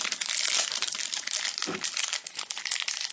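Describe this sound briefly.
Foil booster-pack wrapper crinkling and crackling as hands tear it open and pull it apart.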